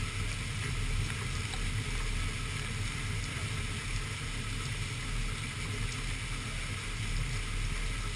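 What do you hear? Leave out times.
Heavy rain and wind in a storm: a steady low rumble with a lighter hiss, and faint ticks of drops striking the camera.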